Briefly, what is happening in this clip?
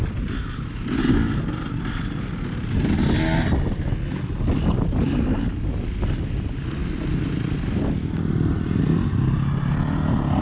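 Enduro dirt bike engine running at low revs close to the microphone, the pitch rising and easing as the bike is ridden slowly over rough gravel.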